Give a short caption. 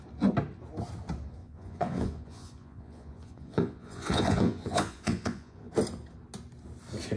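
Stock exhaust muffler of a Polaris Boost snowmobile being lifted off its chassis peg and worked out of the sled: irregular scrapes, rubs and knocks of the muffler against the surrounding parts.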